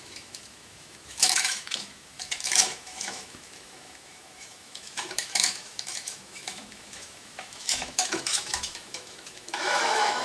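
Tennis racquet string being threaded and drawn through the frame's grommets on a stringing machine: a series of short swishes, rattles and clinks, with a longer one about ten seconds in.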